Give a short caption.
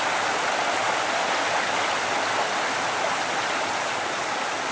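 A mountain stream running steadily with an even rush of water.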